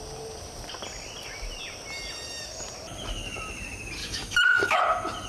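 A dog barking twice, sharply, about four and a half seconds in, over steady insect and bird calls.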